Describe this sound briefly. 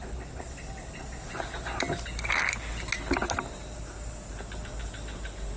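Scattered sharp clicks and light knocks from handling a fishing pole and its line, over a steady low rumble.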